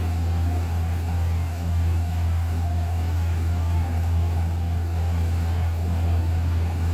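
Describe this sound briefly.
Tour boat's engine running under way with a loud, steady low drone, heard from the stern deck.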